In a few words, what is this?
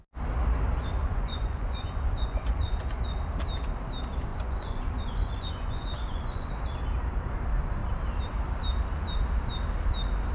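bird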